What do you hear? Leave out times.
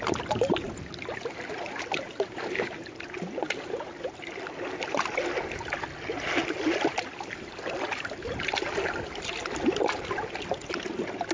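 Small waves lapping at the lake shore.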